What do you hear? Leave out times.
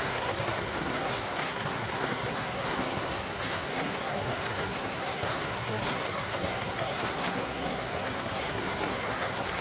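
Stream water pouring over a low rock ledge and splashing into white water below: a steady rushing and babbling.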